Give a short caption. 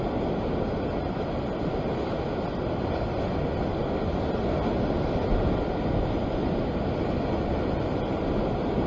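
Ocean surf breaking and washing over a rock ledge, mixed with steady wind rumble on the microphone.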